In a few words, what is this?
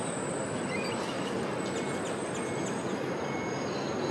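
tram wheels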